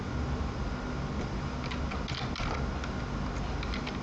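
A few light computer keyboard clicks, bunched together about two and a half seconds in, over a steady low hum.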